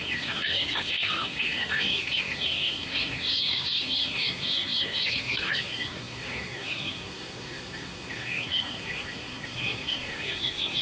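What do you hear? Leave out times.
A chorus of small birds chirping and calling over one another, with quick trilled runs of high notes.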